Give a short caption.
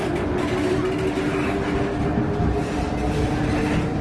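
Amusement ride's drive machinery running under a low rumble of the moving cars, with a whine that slowly rises in pitch as the ride speeds up.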